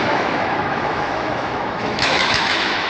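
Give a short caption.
Ice hockey play in a rink, with spectators' voices and skating noise throughout. Sharp knocks and thuds of sticks, puck and bodies against the boards.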